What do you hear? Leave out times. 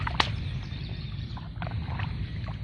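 Shallow pond water swishing and splashing as a hand scoop net is swept through it and lifted out by someone wading, in irregular splashes over a steady low rumble.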